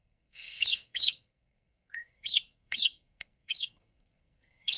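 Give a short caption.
Bar-winged prinia (ciblek) singing: repeated short phrases of rapid-fire high notes, many opening with a held, lower whistled note, with pauses between phrases.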